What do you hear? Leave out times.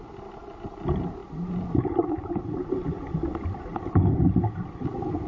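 Underwater sound picked up through the water: a boat engine's steady hum, with gurgling water and irregular sharp knocks and thumps.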